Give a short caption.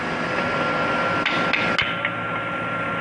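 Hammer striking a wooden tapping block held against the edge of engineered parquet flooring panels, knocking them together at the joints. The taps come in quick runs of two to seven sharp knocks.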